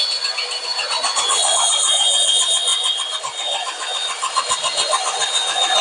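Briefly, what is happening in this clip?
Drill-driven sanding drum grinding the metal shoe of a DeWalt DCS573 circular saw, taking material off to make the base plate flat and square. A steady high whine with a harsh grinding hiss that swells and eases as the plate is pressed on and lifted, dipping briefly several times.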